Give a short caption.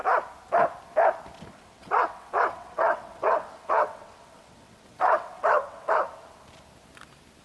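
Hunting dog barking up a tree at a treed squirrel.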